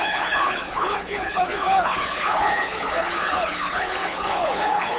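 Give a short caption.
Many overlapping voices of a boxing crowd talking and shouting at once, with no single clear speaker, over a steady low hum.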